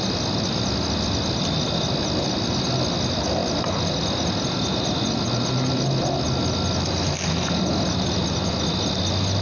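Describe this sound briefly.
Steady, high-pitched evening chorus of insects trilling in the woods, with faint rustling in the leaf litter and a few sharp clicks.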